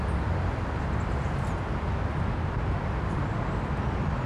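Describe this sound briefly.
Steady hum of road traffic from beyond the park, an even wash of noise with no single vehicle standing out.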